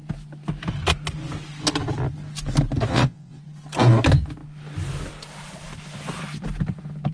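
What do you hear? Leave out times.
Handling noises in a car cabin: several thunks and knocks.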